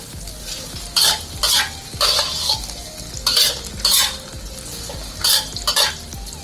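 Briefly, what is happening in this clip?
Shiitake mushrooms frying in hot oil with a steady sizzle.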